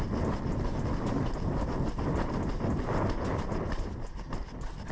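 Wind rumbling on the microphone of a running headcam, with the even tap of running footsteps on pavement, about three steps a second.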